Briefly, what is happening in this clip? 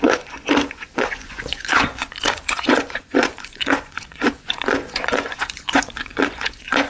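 Close-miked chewing of raw shellfish.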